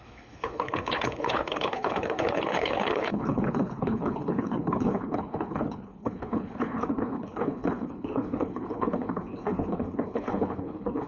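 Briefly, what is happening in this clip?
Marbles rolling and clattering down a wooden water marble run, with water running along the course.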